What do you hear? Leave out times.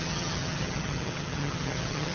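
Steady traffic on a busy city road, engines and tyres in a continuous low rumble.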